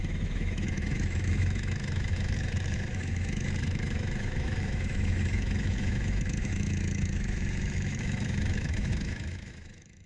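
Briggs & Stratton LO206 four-stroke kart engine running steadily at racing speed, heard from on board the kart. It fades out near the end.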